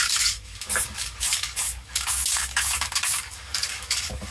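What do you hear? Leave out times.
Aerosol spray-paint can spraying.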